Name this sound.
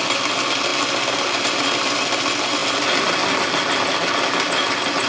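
metal lathe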